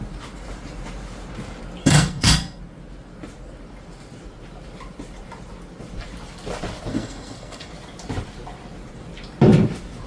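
Kitchen clatter: two sharp knocks a fraction of a second apart about two seconds in, and another knock near the end, from things being handled and set down.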